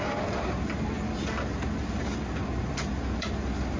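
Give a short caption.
Boeing 777 cabin ambience while parked for boarding: a steady low hum of the cabin air system.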